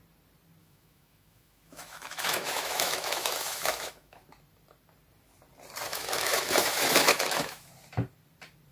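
Plastic courier mailer bags crinkling and rustling as they are handled, in two bouts of about two seconds each, followed by a short thump near the end.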